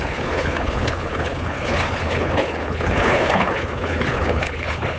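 Tracked excavator's diesel engine running steadily as it tears into a wood-frame house, with a few sharp cracks and a crunching swell about three seconds in as framing and siding break.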